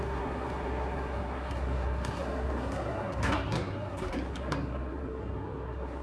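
A door being handled: a sharp clack about three and a half seconds in and another near the end, over a steady low rumble and faint held tones.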